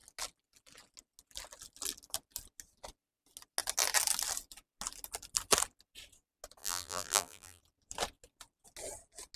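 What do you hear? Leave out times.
Wrapping paper rustling and crinkling as it is folded and pressed around a flower bouquet by hand, in irregular bursts.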